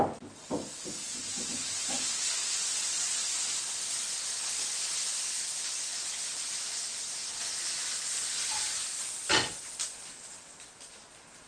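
Pork schnitzel frying in hot oil in a pan: the sizzle swells up about a second in, holds steady, and dies down near the end. Sharp clicks of metal tongs on the pan come near the start, with a louder one about nine seconds in.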